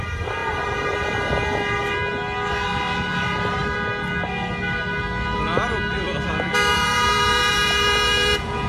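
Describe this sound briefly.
Many car horns honking steadily together from a slow procession of cars and trucks, over engine and traffic rumble.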